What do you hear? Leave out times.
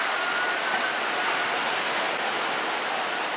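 Heavy storm surf breaking on a sand beach: a steady, loud roar of waves.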